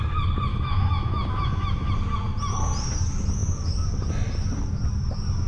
Night Walk, Aldeburgh, Suffolk, UK - Walk
Beginning and ending near The White Hart pub this walk at 10pm records the end of a sunny day in a town now quiet. Some voices, snatches of a football game on TV through open windows, gulls and the occasional car.
8 July 2021, ~22:00